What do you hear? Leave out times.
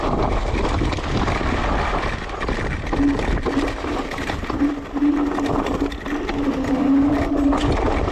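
Electric scooter being ridden off-road: a steady motor whine that comes and goes, over a constant rumbling rush.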